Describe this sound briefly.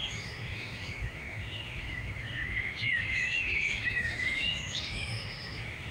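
A dense chorus of small songbirds chirping and trilling over one another.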